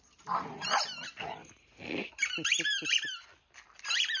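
Dogs at play, with three bursts of high-pitched squeaking whose pitch wavers rapidly.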